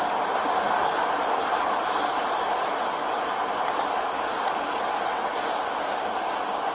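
Steady, even roadside background noise, a constant hiss with no distinct events.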